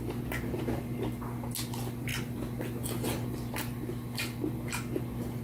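Close-miked eating sounds: chewing and lip smacks of beef stew with chopsticks clicking against the bowl, heard as scattered short clicks and wet mouth noises. A steady low hum runs underneath.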